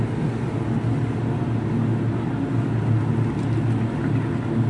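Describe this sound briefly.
Boiled basmati rice and its hot water being poured from a large aluminium pot into a perforated steel colander in a sink, a steady rushing splash of draining water.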